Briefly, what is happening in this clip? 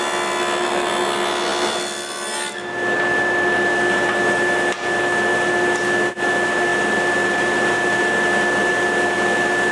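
A power woodworking tool running steadily as it cuts wood.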